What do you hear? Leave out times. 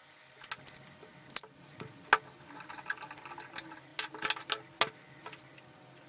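Small brass fittings from a 1955 Muratori pump sprayer clinking and tapping as they are handled and set down on a wooden workbench.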